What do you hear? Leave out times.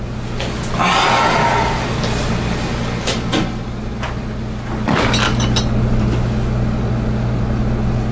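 Steady low hum of a SMEG refrigerator, with scattered clicks and knocks as its door is handled.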